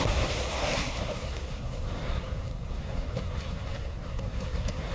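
A released black drum splashing at the surface as it swims off, with one sharp slap just after the start and a second or so of spray. After that comes a steady low wash of water.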